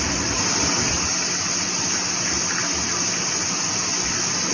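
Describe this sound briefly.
Kitchen tap running steadily, a constant hiss of water.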